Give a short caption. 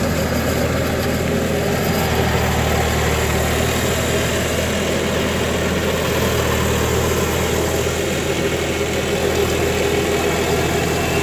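John Deere 5305 tractor's three-cylinder diesel engine running steadily under load as it drives a rotavator through wet paddy-field mud, growing slightly fainter as the tractor moves away.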